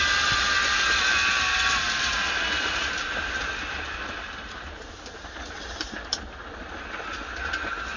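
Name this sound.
model train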